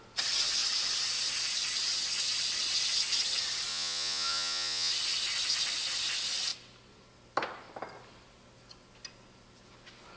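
Aerosol spray can hissing in one steady spray of about six seconds onto the fins of a tractor radiator core, cutting off sharply; a single light click follows about a second later.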